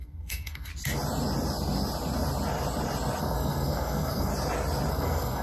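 Handheld butane torch clicking twice on its igniter, catching about half a second in, then hissing steadily as its flame is passed over wet resin to pop the bubbles.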